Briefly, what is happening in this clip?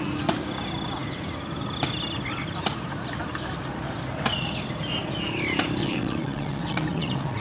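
Short high bird chirps, several sliding downward, come scattered through over a faint steady insect drone. A handful of sharp clicks stand out as the loudest moments.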